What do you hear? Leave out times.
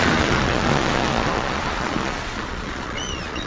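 Wind rushing over the microphone and open water, swelling and easing in slow gusts.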